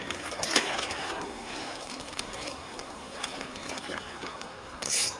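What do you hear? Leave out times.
Gentle estuary water lapping at the shore.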